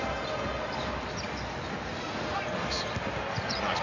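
Game sound from a basketball court: a basketball is dribbled on the hardwood in short repeated thuds. A steady arena crowd murmur runs underneath, with a few short high squeaks near the end.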